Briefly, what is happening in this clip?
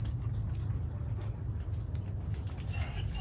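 Night insects, crickets, trilling continuously in one steady high-pitched chorus over a low rumble.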